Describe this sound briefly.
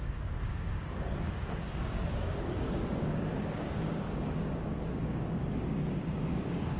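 Steady road and engine noise of a vehicle driving through city traffic.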